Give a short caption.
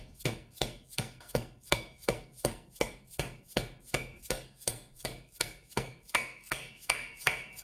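Hammer blows driving a new bush into the tail of a Ford C4 automatic transmission case.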